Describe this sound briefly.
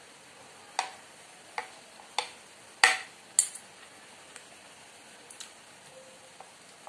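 Metal spoon and fork clinking and scraping against a ceramic plate while eating.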